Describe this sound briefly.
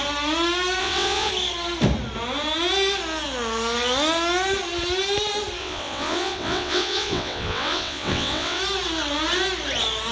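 Sportwerks Chaos 1/16-scale nitro RC buggy engine revving up and down over and over as it is driven around a track.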